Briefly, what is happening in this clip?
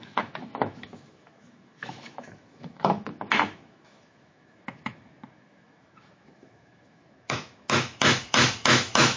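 Plastic clamp heads and steel clamp bars knocking and clattering as they are handled and set down on a wooden bench.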